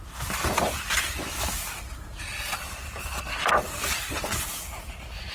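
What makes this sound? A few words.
book pages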